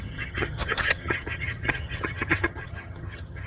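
A nutria chewing a piece of bread held in its forepaws: a run of irregular wet crunches and clicks, over a low steady rumble.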